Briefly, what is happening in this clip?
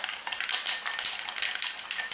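Cocktail being mixed: lemonade pouring over ice in a glass, sharp clinks of metal and glass.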